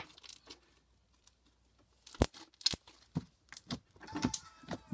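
Slime squeezed and kneaded by hand, giving a string of sharp, wet clicks and pops at irregular moments, with a quiet stretch in the first half.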